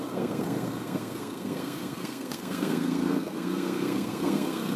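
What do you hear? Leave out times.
Honda XR200 dirt bike's single-cylinder four-stroke engine running under way, its pitch climbing and dropping back several times as it accelerates through the gears.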